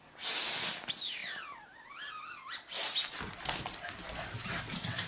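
Boston terriers giving excited high-pitched barks and a whine that slides down and then back up in pitch. This is followed by a run of scuffling and clicking as the dogs dash off to play.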